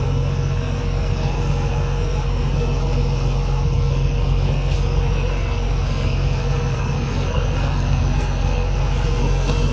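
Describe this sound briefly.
An engine running steadily.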